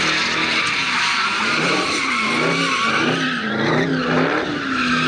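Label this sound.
car tyres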